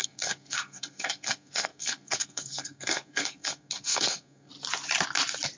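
A deck of tarot cards being shuffled and handled by hand: a quick, uneven run of light card snaps and rustles, several a second, with a brief pause near the end.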